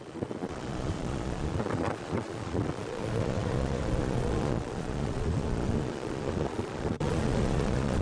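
Strong wind buffeting the microphone on a ferry's open deck over a rough sea, with the rush of the water underneath and a faint steady hum. The sound changes abruptly about seven seconds in.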